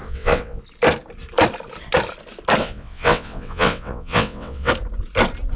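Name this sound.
pestle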